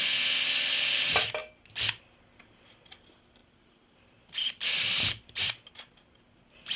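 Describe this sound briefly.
Cordless drill with a twist bit drilling small holes in a 3D-printed plastic ring.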